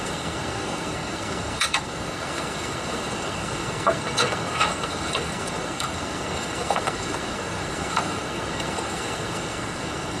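Clicks and knocks of a JetBoil cooking cup and stove parts being handled and set down on a folding camp table: a sharp double knock about one and a half seconds in, the loudest sound, then a scatter of lighter clicks. Under it, the steady rush of a river.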